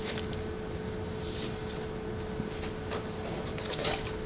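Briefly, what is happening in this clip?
Ink pen scratching on paper in a few short strokes.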